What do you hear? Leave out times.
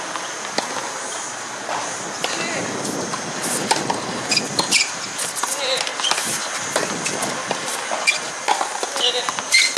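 Sharp pops of a tennis ball being struck by rackets and bouncing on a hard court, at irregular intervals throughout.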